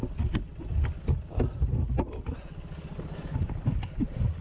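Boat outboard motor idling with a steady pulsing hum, under a string of irregular thumps and short knocks.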